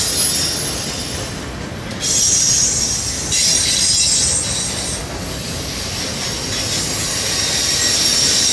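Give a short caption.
Freight train cars rolling past close by: a steady rumble of wheels on the rails with high-pitched wheel squeal that comes and goes.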